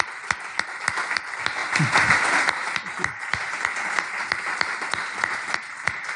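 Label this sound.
audience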